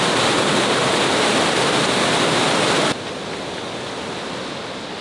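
Mountain stream rushing over boulders, a loud steady rush of water that cuts off suddenly about three seconds in, leaving a much fainter steady hiss.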